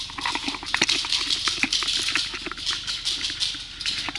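Handling noise from a camera mounted on a paintball marker as the player moves: irregular clicks and knocks over a steady hiss.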